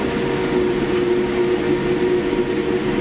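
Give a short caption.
Cabin noise inside a Boeing 787 rolling out on the runway after landing: a loud, steady rush of engines and airflow with several steady humming tones.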